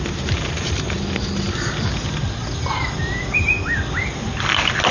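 Low outdoor background with a few short, rising bird chirps in the middle. Near the end a louder rush of clattering noise starts up, in step with the wok being lifted off the wood fire.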